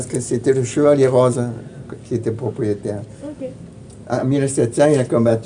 Speech > Conversation / Crowd
old man talking with us